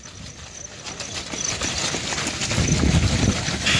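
Footfalls of a large group of runners setting off on a dirt track, a dense patter of many feet that grows steadily louder as they run past close by.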